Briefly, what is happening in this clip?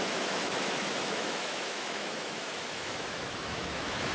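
Waterfall on a mountain stream.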